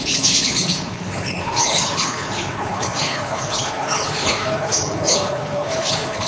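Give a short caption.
A roomful of caged lovebirds chattering, with many short, shrill squawks overlapping one another without a break.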